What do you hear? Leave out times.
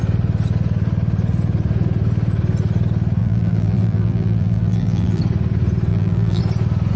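Motorcycle engine running steadily at low speed during a slow ride.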